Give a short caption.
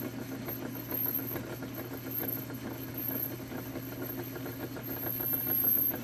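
Metal lathe running with a steady motor and spindle hum while the tool bit cuts the spinning metal part.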